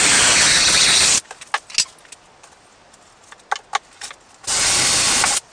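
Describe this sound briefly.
Cordless drill running into pallet-wood boards in bursts of trigger pulls.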